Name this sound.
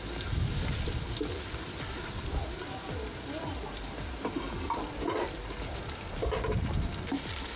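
frying food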